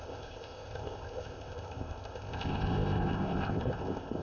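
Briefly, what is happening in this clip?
Scuba diver breathing through a regulator underwater.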